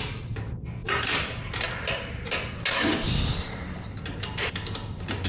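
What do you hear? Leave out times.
Irregular metallic clicks, taps and clinks of small metal parts and a hand tool being handled, with a few louder knocks, during assembly of a bandsaw.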